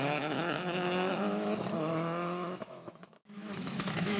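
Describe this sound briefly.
A Subaru Impreza World Rally Car's turbocharged flat-four engine revving hard through rapid gear changes, its pitch climbing and dropping again and again, with tyre squeal on tarmac.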